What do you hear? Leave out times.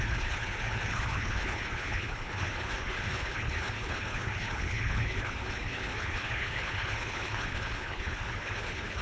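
Airflow buffeting the microphone of a camera mounted on a paraglider pilot in flight: a steady low rumble with hiss, gusting louder a few times.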